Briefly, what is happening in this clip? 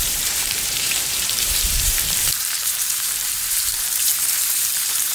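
Pork chops sizzling steadily in a grill pan of melting garlic-herb butter over wood embers.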